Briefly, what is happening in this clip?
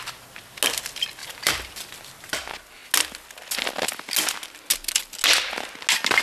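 Hatchet chopping dry dead wood: a long run of sharp, irregular knocks and cracks.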